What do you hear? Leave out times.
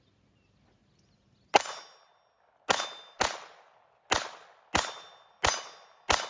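Eight single shots from a Glock 44 .22 LR pistol.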